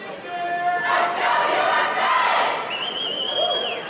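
Swimmers and spectators on a pool deck yelling and cheering, opening with one drawn-out shout and rising to a burst of many voices. Near the end a high whistle sounds for about a second.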